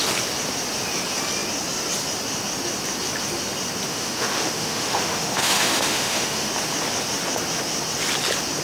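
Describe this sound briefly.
Steady high-pitched drone of a rainforest insect chorus, with a few brief scuffs or rustles.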